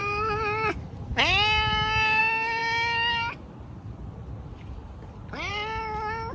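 Domestic cat meowing three times, each meow rising quickly in pitch and then held; the middle meow is the longest and loudest.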